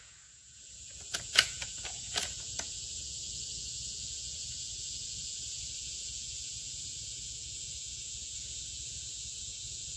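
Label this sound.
rifle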